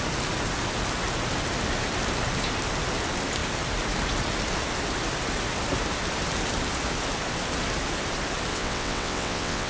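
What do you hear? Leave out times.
Steady rain falling, an even hiss that doesn't change.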